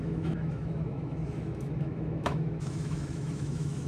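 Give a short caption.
Supermarket background sound.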